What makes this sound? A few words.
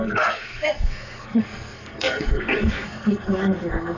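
horseplay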